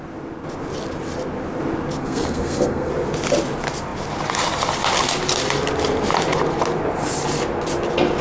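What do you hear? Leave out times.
Paper rustling and crinkling as a photograph and a paper envelope are handled.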